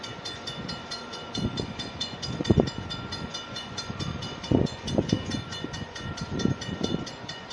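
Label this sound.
crossing bell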